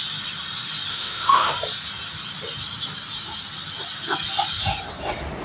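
A steady high-pitched hiss, with a few faint short squeaks over it. The hiss drops away about five seconds in.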